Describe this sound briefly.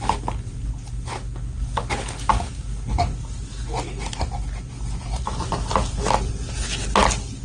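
Hands handling an action figure's cloth uniform: soft fabric rustling with many scattered small clicks and taps, over a faint steady low hum.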